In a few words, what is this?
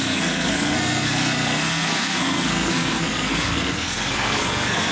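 motor tricycle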